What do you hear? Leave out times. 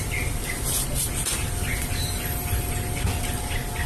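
Crinkling and crackling of a black plastic grow bag and potting soil being handled by hand as a chili pepper seedling is set in, with small bird chirps in the background.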